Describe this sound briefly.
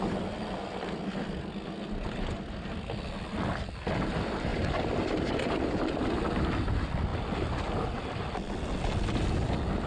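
Wind buffeting the microphone over the sound of mountain bike tyres rolling fast on a dirt trail, with a few knocks from the bike over bumps.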